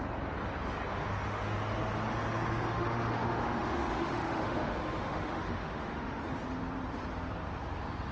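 Road traffic on the street below, a steady wash of tyre and engine noise, with a vehicle passing that swells and fades a few seconds in.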